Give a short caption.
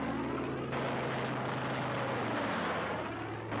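P-47 Thunderbolt fighters' piston engines droning, the pitch sweeping up and down again and again as planes dive past on strafing runs.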